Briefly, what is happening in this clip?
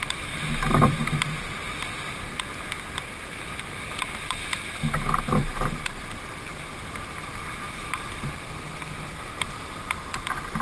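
House sparrow on a wooden feeder.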